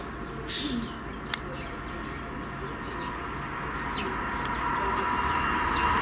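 Birds chirping in short high calls, with cooing among them. Underneath, a steady rail hum grows louder over the last few seconds as a train approaches.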